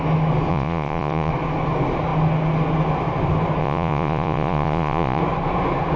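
MRT Jakarta Ratangga train running at speed through an underground tunnel, heard from inside the car: a loud, steady rumble of wheels on rail with a low hum that fades and returns.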